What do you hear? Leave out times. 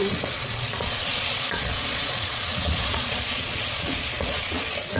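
Chicken pieces frying in hot oil with onions and spices in a metal pan, a steady sizzle, while a wooden spatula stirs them and knocks against the pan now and then.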